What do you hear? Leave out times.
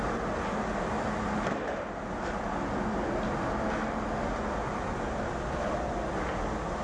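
Skateboard wheels rolling on a smooth hard hallway floor: a steady rumble with a low hum, broken by a few sharp clacks of the board.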